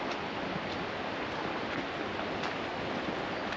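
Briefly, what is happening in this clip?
Rushing water of a fast-flowing stream, a steady noise in several cut clips.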